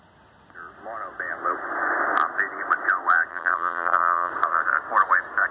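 Amateur radio operators' single-sideband voice on the 40-meter band, received in lower sideband on a Tecsun S-8800 portable shortwave receiver and heard from its speaker. The voice comes in about half a second in and sounds narrow and thin, with background noise.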